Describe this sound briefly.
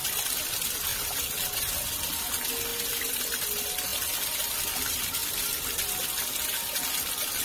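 Fast-flowing water gushing and splashing in a steady, unbroken rush.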